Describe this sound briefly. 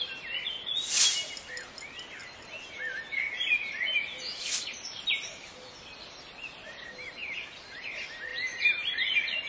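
Birds chirping and calling, many short overlapping chirps.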